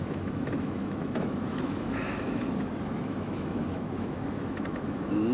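Steady low rumble of road and engine noise inside a moving car's cabin. About five seconds in, a pitched tone rises and then holds over it.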